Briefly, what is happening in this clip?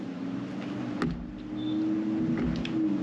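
Metal knife blade slicing and scraping through a soft glycerin soap bar.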